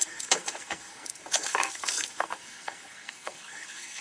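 Choppy water slapping against the hull of a small boat, in a string of irregular light knocks and splashes.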